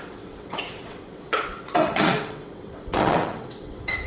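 Microwave door being opened and shut as a dish is put in: a series of clicks and knocks, the loudest about three seconds in.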